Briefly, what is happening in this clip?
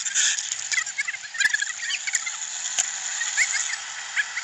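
Steady hiss of air and road noise picked up by a bicycle-mounted camera while riding.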